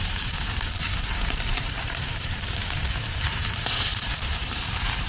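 Lamb chops sizzling in a wire grill basket over hot charcoal, a steady hiss broken by scattered sharp pops and crackles. A steady low rumble runs underneath.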